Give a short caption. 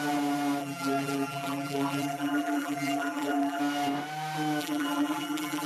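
Orbital sander running steadily while sanding plastic filler on a car bumper.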